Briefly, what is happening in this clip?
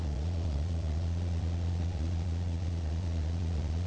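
Mooney's single piston engine and propeller droning steadily in the cockpit at approach power, with the propeller set full forward and the gear down.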